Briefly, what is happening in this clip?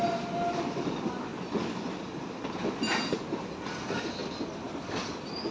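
Passenger train running on the rails, heard beside the coaches: a steady rumble with frequent rail-joint clicks and some wheel squeal.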